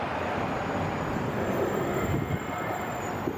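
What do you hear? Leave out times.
Steady road traffic noise from passing vehicles.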